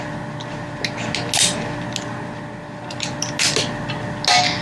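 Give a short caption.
Plastic mechanical pencils being handled and taken apart, with irregular sharp clicks and clacks of the pencil parts, some knocking against a glass desktop.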